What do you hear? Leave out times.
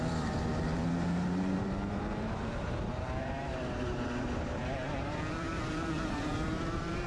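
Rotax Max 125cc single-cylinder two-stroke kart engine, heard on board at racing speed. Its pitch climbs on the straights and drops off into the corners, several times over.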